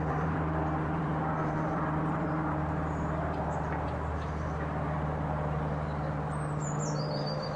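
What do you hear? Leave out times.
Steady drone of an engine, its pitch sinking slowly.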